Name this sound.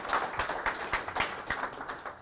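applause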